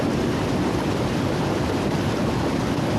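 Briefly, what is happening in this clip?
Muddy floodwater rushing steadily down a small waterfall and through an eroded gully, loud and unbroken.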